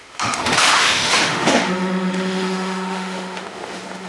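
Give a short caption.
Roped hydraulic elevator: clicks and knocks from its doors.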